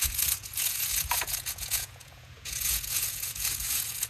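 Hand brayer (rubber roller) rolled across thin art tissue laid on a paint-inked gel printing plate, giving a papery, crackly rustle. It comes in two stretches of rolling with a short break about two seconds in.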